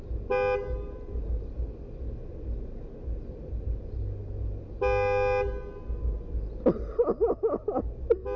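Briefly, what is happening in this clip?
Car horn honking repeatedly: a short toot.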